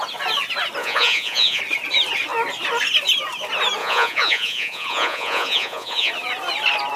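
A brood of chicks peeping nonstop as they feed: many short, high, falling chirps overlapping. Lower clucks from a hen come now and then.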